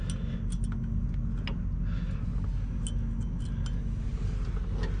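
Scattered light metallic clinks and taps as a brake pad is fitted into a rear disc brake caliper, over a steady low rumble.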